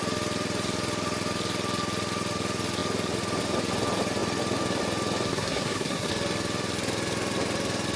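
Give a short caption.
Riding lawn mower's engine running steadily as the mower drives across the yard, picked up close from a camera bolted to its hood.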